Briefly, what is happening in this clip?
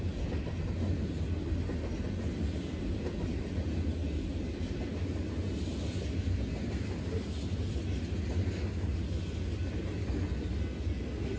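Freight cars of a BNSF mixed freight train, covered hoppers and tank cars, rolling past: a steady, deep rolling noise of steel wheels on the rails with occasional faint clicks.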